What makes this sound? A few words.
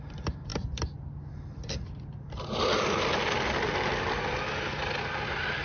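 RC car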